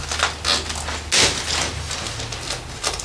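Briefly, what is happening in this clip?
A shiny PVC raincoat being unfastened and taken off.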